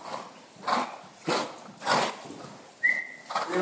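A horse cantering on sand footing, its strides coming as short sounds about every two-thirds of a second. A brief high tone comes about three seconds in, and a voice is heard near the end.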